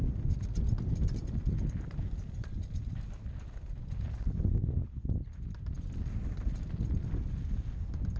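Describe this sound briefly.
Mountain bike riding fast down a loose dirt and gravel trail: a steady, loud rumble of tyres and wind on the rider-mounted camera, with frequent knocks and rattles from the bike over bumps.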